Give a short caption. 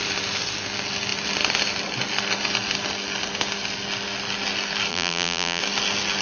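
Electric arc welding.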